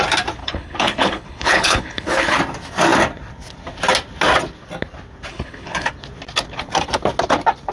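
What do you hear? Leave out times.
Irregular metallic clinks, clanks and knocks of metal parts and tools being handled, some ringing briefly.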